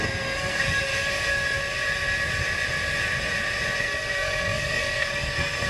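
A drone in flight, its propellers giving a steady multi-tone whine over a low rushing noise.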